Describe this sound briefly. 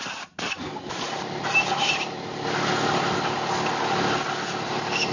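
Compressed-air blow gun blowing off a cast-iron cylinder head: a string of short hissing blasts.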